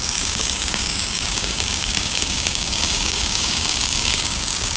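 Campfire crackling: a steady hiss with frequent sharp pops over a low rumble.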